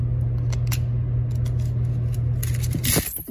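Handling of a small-engine recoil starter's plastic rope pulley and broken recoil spring: scattered light clicks, then a loud scraping rattle about two and a half seconds in, as the old spring is pulled out. A steady low hum underneath stops just after the rattle.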